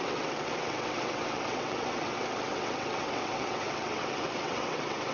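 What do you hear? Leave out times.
A 1966 VW Beetle's air-cooled flat-four engine idling steadily, fed from a makeshift bottle fuel tank.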